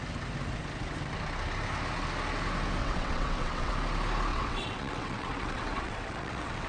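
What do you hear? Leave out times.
Street traffic: a steady mix of engines and tyre noise.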